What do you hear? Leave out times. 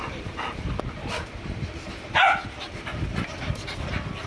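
Dogs panting close to the microphone in a quick run of short breaths, over a low rumble of wind and handling noise.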